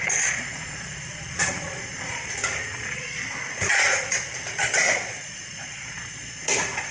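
Metal spoon stirring thick milky carrot-and-rice pudding in a metal pot, scraping and clinking against the pot about once a second, about six times.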